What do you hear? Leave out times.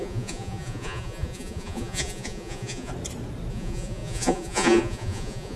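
Scattered light clicks and taps as a bread maker's control board and a soldering iron are handled while a relay is desoldered from the board, over a faint steady low hum.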